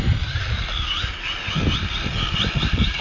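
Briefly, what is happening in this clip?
Brushless electric motor of a 4WD RC drift car whining, its pitch rising and falling again and again with short bursts of throttle. Wind rumbles on the microphone underneath.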